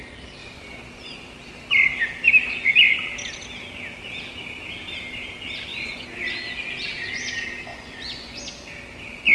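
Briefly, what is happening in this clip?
Birds chirping.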